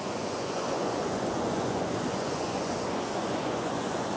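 Ocean surf breaking and washing up the beach: a steady, loud rushing noise.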